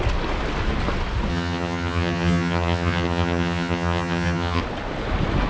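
Water splashing and rushing as a vehicle drives through a shallow stream crossing, with the engine running low underneath.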